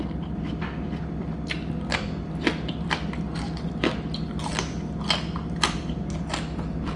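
A person chewing raw vegetables up close, with a run of sharp, irregular crunches that starts about one and a half seconds in and thins out near the end, over a faint steady hum.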